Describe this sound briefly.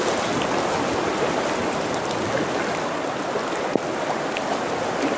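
Steady hiss of water.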